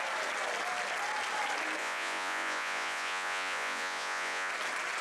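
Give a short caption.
Applause from a large group clapping, steady and sustained.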